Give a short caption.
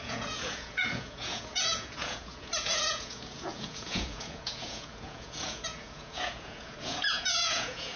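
Squeaky dog toy squeaking as a bulldog chews it.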